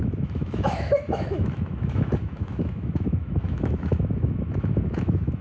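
Close rustling and handling noise: paper and plastic shopping bags being handled, with hair and clothing brushing against the microphone, full of small knocks and rubs. A brief sharper, brighter sound stands out about half a second in.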